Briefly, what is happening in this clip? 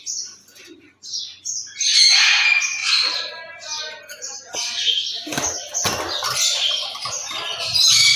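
Lovebird giving harsh squawks and chattering calls in repeated loud bursts.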